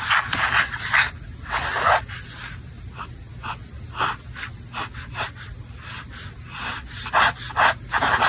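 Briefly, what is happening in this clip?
Benu Talisman fountain pen's medium nib writing and hatching lines on Hobonichi grid paper: a series of short, light scratching strokes.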